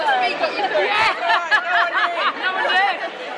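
Voices talking over one another and laughing, with crowd chatter behind them.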